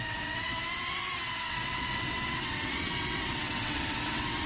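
FPV quadcopter's brushless motors and propellers whining, recorded by the onboard camera, the pitch wavering up and down with the throttle over a low rush of prop wash and wind.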